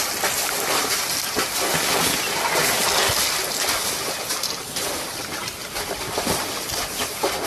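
Wet mud and water sloshing around a baby elephant lying in the mud, with many small scattered splashes.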